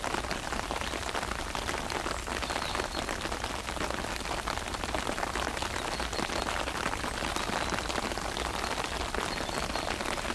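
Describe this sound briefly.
Steady rain falling, with many close raindrops tapping on an umbrella overhead.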